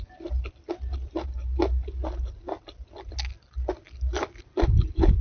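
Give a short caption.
Close-up chewing of nasi tiwul (steamed cassava rice) with sambal, eaten by hand: steady mouth sounds with many small wet clicks and crunches.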